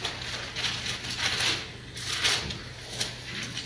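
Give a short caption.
Thin Bible pages being turned and rustled in several short bursts.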